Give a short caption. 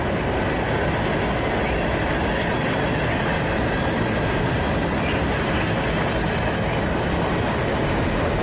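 Cars of a long mixed freight train rolling past: a steady rumble of steel wheels on rail with clickety-clack over the rail joints.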